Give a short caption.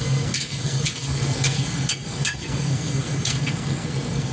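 Hokkien mee noodles sizzling in a large wok while a long metal spatula scrapes and clacks against the wok again and again, over a steady low hum.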